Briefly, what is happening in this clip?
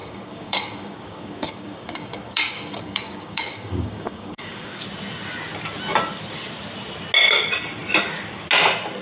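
Steel spoon clinking and scraping against a glass bowl and a metal rice cooker pot as cooked rice is scooped and packed into the bowl.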